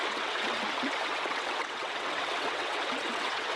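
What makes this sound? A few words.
stream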